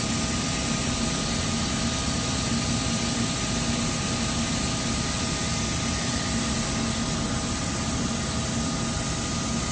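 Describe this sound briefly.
Steady hum and rush of air from the ventilation running through a mobile paint spray booth, which draws spray-gun overspray and paint fumes out to a filter bank as paint is sprayed. It runs evenly with no breaks.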